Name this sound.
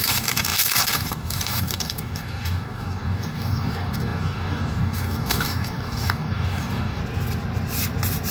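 foil wrapper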